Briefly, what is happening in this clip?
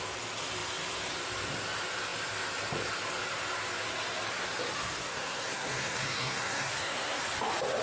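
Water running steadily from a bath tap, filling the tub.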